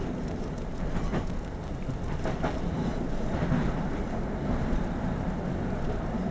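Diesel passenger train running along the line, heard from inside the carriage: a steady low rumble of wheels on rail with a few sharp clicks from the track joints.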